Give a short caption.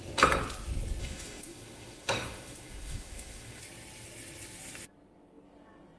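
Frozen spinach portions going into a hot, oiled frying pan: a steady sizzle with two knocks as pieces are dropped in and pushed about.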